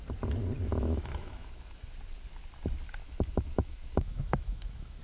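Small splashes and drips as a hand releases a largemouth bass into shallow pond water, with scattered sharp knocks through the second half. A steady low rumble of wind on the microphone runs underneath.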